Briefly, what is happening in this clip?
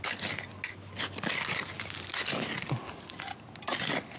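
Small hand digging tool scraping and striking dry, stony soil: irregular scrapes, clinks of metal on rock and the crunch of loose gravel and dirt being pulled away.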